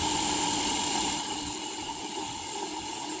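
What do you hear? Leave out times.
Work Sharp Ken Onion Edition electric belt sharpener running with a steady whine while the abrasive belt grinds the edge of a folding knife.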